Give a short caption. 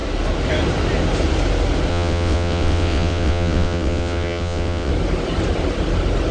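Interior noise from the upper deck of a moving double-decker bus: a steady low engine rumble with road noise.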